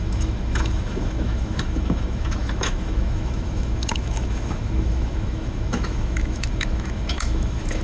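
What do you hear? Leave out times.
Scattered light clicks and rattles on a stationary go-kart over a steady low hum.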